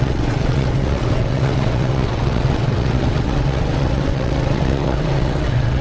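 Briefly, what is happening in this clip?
Steady, loud motorbike and road-traffic noise with a heavy low rumble.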